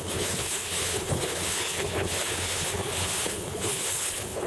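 Wind buffeting the microphone over water rushing and splashing along the hull of a Melges 24 sportboat under sail, a steady noise.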